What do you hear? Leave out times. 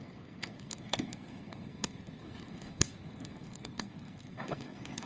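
Wood campfire of dry sticks crackling.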